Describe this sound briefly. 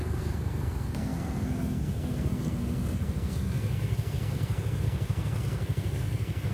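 Motorcycle engines running close by, a steady low drone with a fast pulsing beat.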